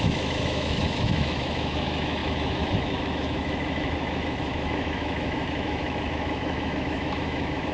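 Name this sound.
road traffic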